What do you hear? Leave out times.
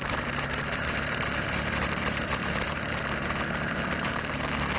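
Engine of a moving vehicle heard from on board, running steadily while driving, over a constant hiss of road and wind noise.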